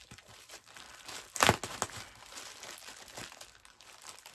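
Plastic packaging crinkling and rustling as it is handled and cut open with scissors. A few sharp crackles stand out, the loudest about one and a half seconds in.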